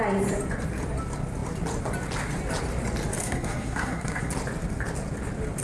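A voice says a word or two just after the start. After that come scattered sharp clicks and knocks of hard shoes stepping on a wooden stage floor.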